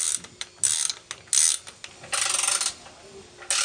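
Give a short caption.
Ratchet wrench tightening the bolts of a manual oil-sump pump onto its bracket on a marine engine: about six short bursts of ratchet clicking, unevenly spaced.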